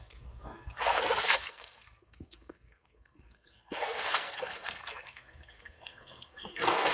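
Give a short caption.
Splashing in a shallow stream as handfuls of mud and water are scooped up by hand and flung aside.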